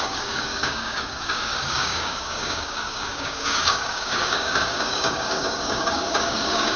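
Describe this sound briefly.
HO-scale slot car running laps on plastic track: its small electric motor whirs and the pickup shoes and tyres chatter on the rails.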